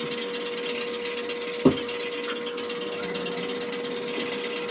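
A Chosera 600 water stone on a guided sharpener's arm scrubbed back and forth along a steel cleaver edge, making a soft, even rasping. There is a single knock about two seconds in and a steady faint hum underneath.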